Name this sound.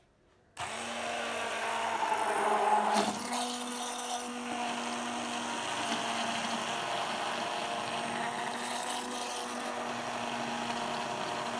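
hand blender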